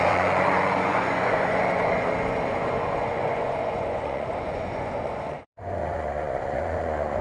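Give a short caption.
Off-road 4x4 engines working through deep mud, the pitch holding steady in places and rising and falling with the throttle elsewhere. The sound is split into several short segments by four abrupt cuts.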